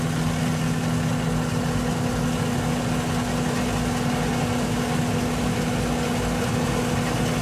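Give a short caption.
John Deere T670i combine harvester running as it cuts wheat: a steady machine drone that grows louder as it comes closer.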